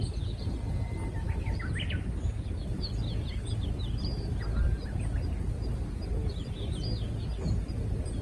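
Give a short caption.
Near-quiet outdoor ambience: faint, scattered bird calls and chirps over a low wind rumble.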